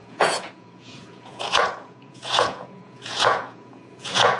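Chef's knife chopping quartered Persian cucumbers on a wooden cutting board: five evenly spaced strokes, about one a second, each a crisp crunch through the cucumber ending in a knock on the board.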